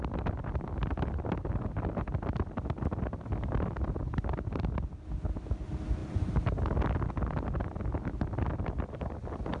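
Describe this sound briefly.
Wind buffeting the microphone on a motorboat under way, a steady loud rush with constant gusty crackle, over the low rumble of the boat running through the water.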